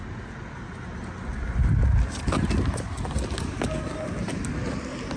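Hooves of a Holstein-type dairy cow clicking on hard pavement as she is led at a walk, with a dull low thump about one and a half seconds in.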